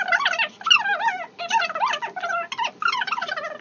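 Fast-forwarded speech: a woman's voice talking rapidly, pitched up to a high, squeaky chipmunk chatter.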